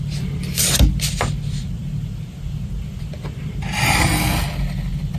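A light knock about half a second in as a plastic set square is handled on the drawing board, then a pencil drawn along the set square's edge, scratching briefly across paper around three and a half seconds in.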